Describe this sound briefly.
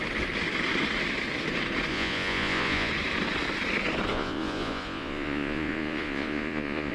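Mountain bike riding noise: a steady rush of wind and tyre rumble on the bike-mounted camera's microphone.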